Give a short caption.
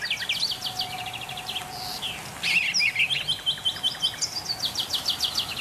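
Songbirds singing: fast trills of short repeated chirps that follow one another without pause.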